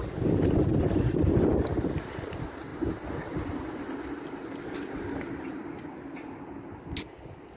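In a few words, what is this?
wind noise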